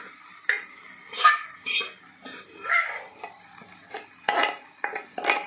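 A spatula scraping and knocking against a metal pot as boiled white peas are scraped out of it into a pan. The clatter comes as an irregular run of sharp scrapes and knocks.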